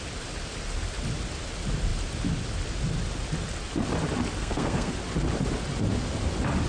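Steady rain with thunder rumbling. The rumble builds from about half a second in and comes in heavier, uneven rolls in the second half.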